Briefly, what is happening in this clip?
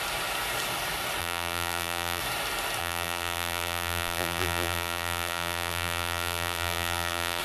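Burner flame under a porcelain crucible running with a steady hiss, driving the water of hydration off magnesium sulfate.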